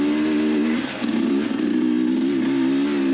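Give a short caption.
Sherco 300 SE Factory two-stroke single-cylinder dirt-bike engine under way, its revs rising and falling continuously with the throttle. The throttle shuts off briefly several times before it picks up again.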